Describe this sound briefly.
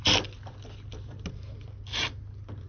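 Cordless drill driving screws to fix plumbing strap, in short runs between handling clicks and knocks.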